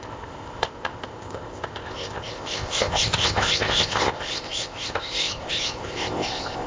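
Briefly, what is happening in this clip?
Hands bending and pushing a rubber fuel line with an inline fuel filter into place around a small engine's carburetor.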